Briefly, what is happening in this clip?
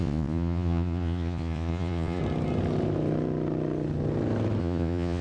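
Cruiser motorcycles riding past one after another in a parade, their engines running loud and overlapping.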